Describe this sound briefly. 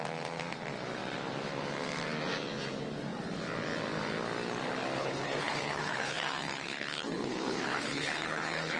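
Small pit bike motorcycle engines racing past, revving up and falling away again and again as the riders brake into corners and accelerate out.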